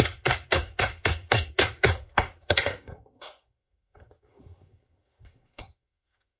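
Ball-pein hammer striking a stainless steel sheet clamped in a bench vise, folding its edge over into a 90-degree bend: a quick, even run of about four blows a second that slows and stops about three seconds in. Faint handling of the vise and the metal plate follows, with a couple of light clicks.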